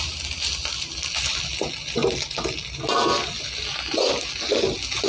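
Shredded parotta, egg and vegetables sizzling in a metal wok, with metal spatulas scraping and tossing the mixture now and then.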